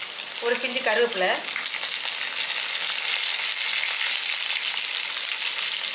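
Garlic, whole spices and chillies sizzling in hot oil in a kadai. The sizzle gets louder about one and a half seconds in, as fresh curry leaves drop into the oil.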